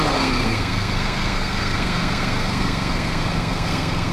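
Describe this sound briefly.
Kawasaki Ninja 650's parallel-twin engine pulling under light throttle.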